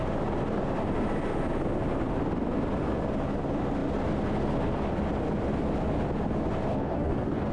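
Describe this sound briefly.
Helicopter engine and rotor running loud and steady while it hovers low, heard from inside the cabin with the door open.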